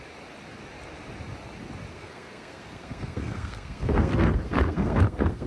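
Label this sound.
wind and rain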